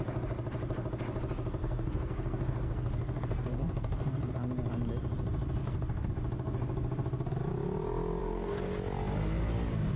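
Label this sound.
motorcycle engine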